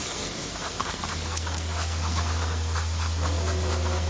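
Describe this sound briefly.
Ink pen scratching on paper in rapid short strokes, hatching shading into a drawing.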